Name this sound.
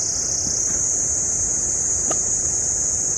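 insects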